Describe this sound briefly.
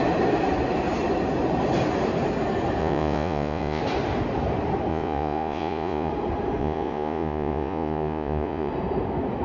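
New York City subway train running on the rails.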